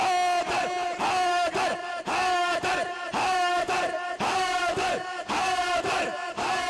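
A crowd chanting a short religious slogan in unison over and over, roughly once a second, led by a man's amplified voice on a microphone.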